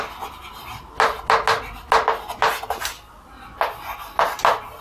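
Chalk on a chalkboard: a string of sharp, irregular taps and short strokes as words are written and underlined, with a brief pause a little past the middle.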